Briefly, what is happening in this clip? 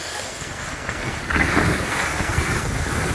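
Wind rushing over the microphone while skiing downhill, mixed with the hiss and scrape of skis sliding on packed snow, swelling in several surges.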